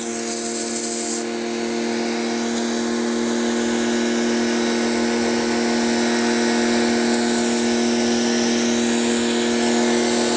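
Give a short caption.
Fujima pressure washer running, with a steady motor and pump hum and the hiss of its water jet blasting wet concrete.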